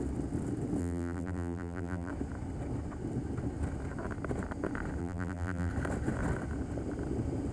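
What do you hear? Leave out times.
Motorcycle running at road speed, its engine drone mixed with wind rushing over the microphone; the level swells and eases slowly.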